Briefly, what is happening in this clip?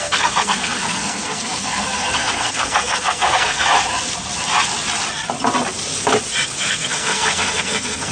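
Garden hose spray nozzle jetting water, a steady hiss with splashing as it washes grease and grime off an outboard motor.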